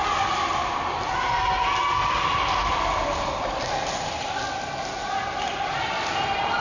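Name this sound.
voices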